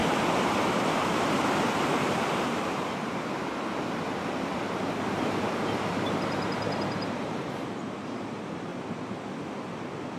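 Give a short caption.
Floodwater rushing over overflowing dam spillways.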